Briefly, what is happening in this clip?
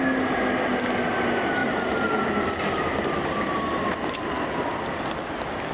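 City street traffic noise.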